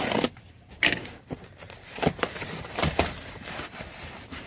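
A cardboard shipping box being handled and pulled open on a wooden table: a short burst of scraping at the start, then a sharp knock about a second in and scattered scrapes and rustles of cardboard.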